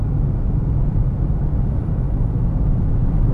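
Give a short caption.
Car cabin road noise at highway speed: a steady drone of tyres and engine as the car speeds up from about 105 to 125 km/h.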